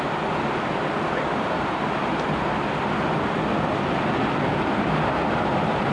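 Steady rushing of ocean surf breaking on a beach, mixed with wind, a little louder near the end.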